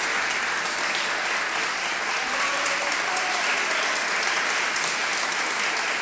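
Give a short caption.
Audience applauding, dense and steady.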